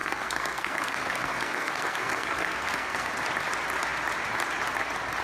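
Audience applauding: dense, steady clapping that breaks out right at the end of a speech.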